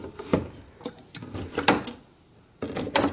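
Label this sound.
plastic packaging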